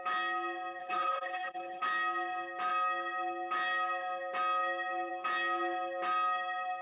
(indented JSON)
{
  "title": "Muzeum Kaszubski Park Etnograficzny im. Teodory i Izydora Gulgowskich we Wdzydzach Kiszewskich, Wdzy - Dzwony kościelne. Church bells.",
  "date": "2014-06-08 15:35:00",
  "description": "Dzwony kościelne na terenie Muzeum Kaszubskiego Parku Etnograficznego. Dźwięki nagrano podczas projektu \"Dźwiękohisotrie. Badania nad pamięcią dźwiękową Kaszubów.",
  "latitude": "54.01",
  "longitude": "17.94",
  "altitude": "143",
  "timezone": "Europe/Warsaw"
}